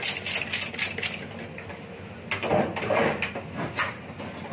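A quick run of light clicks and taps, then a few louder knocks about two and a half seconds in.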